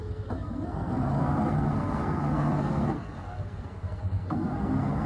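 Leopard motor yacht's engines running with a steady low rumble while it manoeuvres close to the quay. Twice the machinery noise swells sharply louder, first for about two and a half seconds, then again about four and a half seconds in.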